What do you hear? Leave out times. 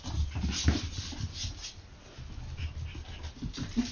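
Young puppies playing: irregular soft scuffs and knocks of small paws on a wooden floor and against a cardboard play house and fabric tunnel.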